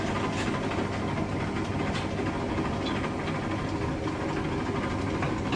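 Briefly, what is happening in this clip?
Benchtop drill press running, its motor humming steadily while the bit cuts into sheet metal, the cutting noise shifting as it bites.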